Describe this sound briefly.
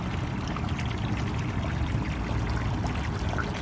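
Water running from a garden hose onto soil, with a steady low motor hum underneath.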